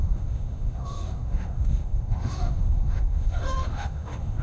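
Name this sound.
goose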